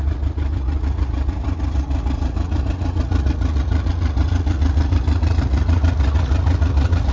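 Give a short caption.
Mercury 40-horsepower outboard engine running under way.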